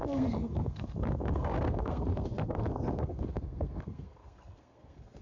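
Wind buffeting the microphone in loud, irregular gusts, which ease off about four seconds in.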